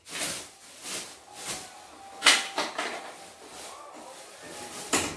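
Plastic bubble wrap being handled and pulled about, rustling with a string of sharp crackles, the loudest about two and a half seconds in.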